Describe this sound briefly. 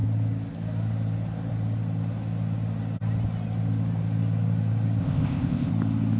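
Engine of the 10¼-inch gauge Alan Keef No. 54 'Densil' miniature railway locomotive running steadily as it hauls a train past.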